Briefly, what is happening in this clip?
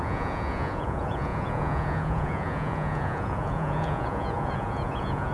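Waterbirds calling.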